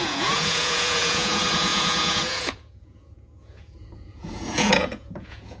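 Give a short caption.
Electric hand drill with a 3/8-inch bit running as it bores through 1-inch PVC pipe.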